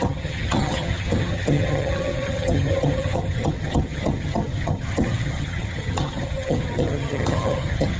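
Chicken karahi sizzling and bubbling in an iron karahi wok, with sharp, irregular metal clanks of a ladle striking the wok, about three a second.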